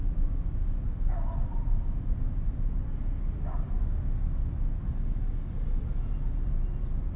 I made this recording on September 9th, 2021, at 8:17 p.m.
I used a Tascam DR-05X with its built-in microphones and a Tascam WS-11 windshield.
Original Recording:
Type: Stereo
En el Parque de Panorama.
Esta grabación la hice el 9 de septiembre de 2021 a las 20:17 horas.